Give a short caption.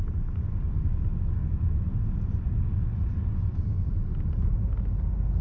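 Steady low rumble of a car driving on city streets, heard from inside the cabin.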